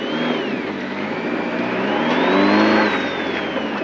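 Nissan 240SX rally car's engine heard from inside the cabin, running at low load as the car moves off. Its pitch dips, rises gradually to a peak about three seconds in, then eases off.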